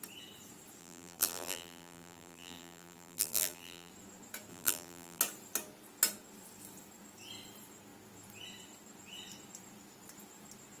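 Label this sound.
spatula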